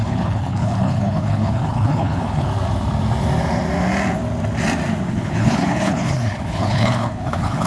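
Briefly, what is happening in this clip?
Vintage race car engines running loud and rough at low speed.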